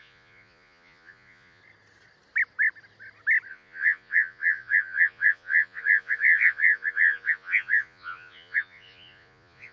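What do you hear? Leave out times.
European bee-eaters calling.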